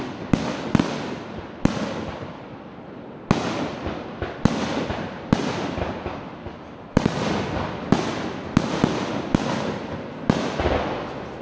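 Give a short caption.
Aerial firework shells bursting in quick succession: sharp bangs over a dense crackle.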